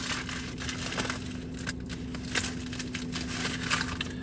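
A mailer envelope rustling and crinkling as it is handled and cut open with scissors, with a few short crackles and snips along the way.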